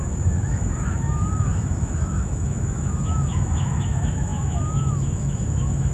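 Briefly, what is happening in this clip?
Outdoor evening ambience: a steady high-pitched drone of insects.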